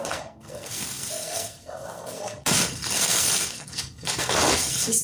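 Plastic packaging and a black plastic bin bag rustling and crinkling as packs of hair extensions are handled and pulled out, in two long bursts.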